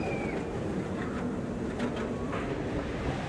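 Steel dive coaster train climbing its lift hill: a steady heavy rumble of wheels on track, with a brief high squeal near the start and a few clanks around the middle.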